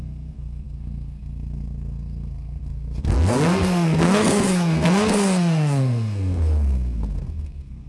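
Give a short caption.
1993 Renault Clio Williams' 2.0-litre 16-valve four-cylinder engine idling through a decatted Mongoose full exhaust and being blipped.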